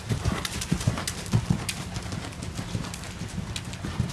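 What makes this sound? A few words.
horse hooves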